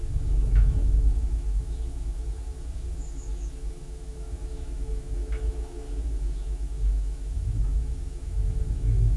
in the Forest Garden - tripod ladder
Strong winds ebb and flow through the Forest Garden caught in the Japanese tripod ladder, school children in the playground, Chaffinch, Blackbird and House Sparrows, vehicles rush past on the lane.